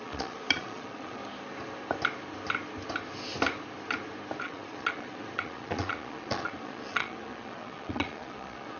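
Wooden rolling pin rolling out paratha dough on a stone rolling board, clicking lightly against the stone about once or twice a second, irregularly.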